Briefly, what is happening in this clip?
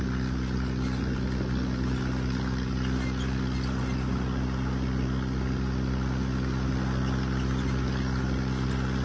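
Dune buggy engine running at a steady, unchanging pitch under way.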